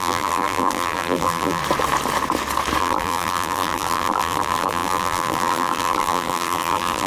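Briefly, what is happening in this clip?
Melting mixture of wax, resin and charcoal crackling and popping softly in a small tin cup over a fire-starter flame, stirred with a wooden stick.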